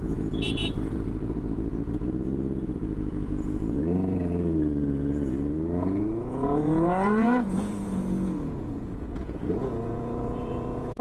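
Benelli 600i's inline-four engine heard from the rider's seat, running steadily at low speed, then revving up twice. The second rev is a long rising climb of about two seconds that falls away sharply about seven and a half seconds in, before the engine settles back to a steady lower run.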